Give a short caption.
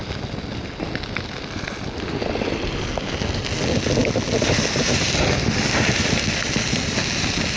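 Open campfire crackling.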